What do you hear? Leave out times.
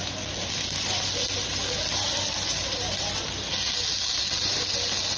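Offal (horumon) and meat sizzling on a hot griddle while chopsticks stir them: a steady frying hiss.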